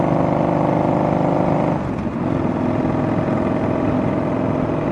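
Yamaha Bolt's air-cooled V-twin running steadily at cruising speed through a homemade slip-on exhaust with one bolt-in baffle fitted. About two seconds in, the sound briefly dips and settles to a slightly different pitch.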